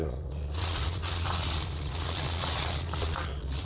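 Crinkling and rustling of a plastic bag as jars of jam and canned fruit are handled and taken out, with small ticks in it.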